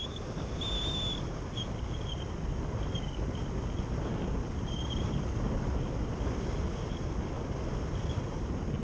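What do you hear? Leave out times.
Airflow rushing over the microphone of a camera mounted on a glider in flight: a loud, steady wind roar.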